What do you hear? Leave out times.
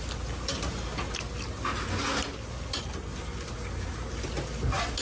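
Metal cooking utensils at a street-food stall: tongs and spatulas clinking against a steel wire rack and pans, a dozen or so scattered clicks over a steady low hum.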